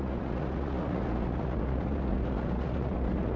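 Falcon 9 first stage's nine Merlin 1D engines, a steady, deep rumble as the rocket climbs after liftoff.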